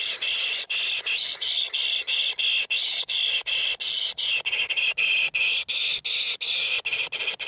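Nestlings begging in the nest: a loud, shrill, squealing call kept up without a break, pulsing about three to four times a second.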